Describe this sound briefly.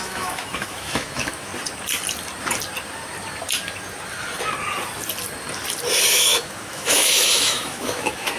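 Close-up mouth sounds of a person eating rice and chicken by hand: chewing and lip smacking with many small clicks and crunches, and a few louder noisy bursts scattered through.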